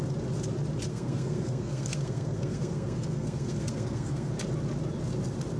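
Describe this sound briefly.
Steady low drone of an Airbus A330-300 cabin in flight, from its Rolls-Royce Trent 772B engines and the airflow, with a few faint rustles of magazine pages being turned.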